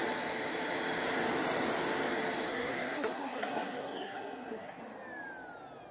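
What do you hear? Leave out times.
Bissell StainPro carpet cleaner's motor running steadily with a whine, its brush roll turning on a newly fitted belt: the machine is working again.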